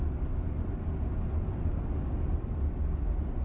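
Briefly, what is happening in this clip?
Steady low rumble of engine and road noise inside a motorhome's cab as it drives along a paved road.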